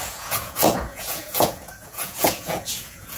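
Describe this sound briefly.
Chef's knife slicing a red bell pepper into strips on a wooden cutting board.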